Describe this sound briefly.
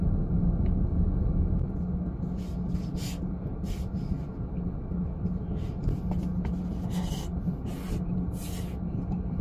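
Chopsticks scraping and clicking against an emptied paper instant-noodle cup, in short scattered clicks, over a steady low hum in a car cabin.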